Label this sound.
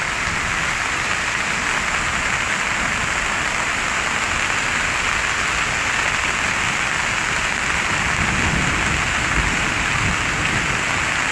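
rain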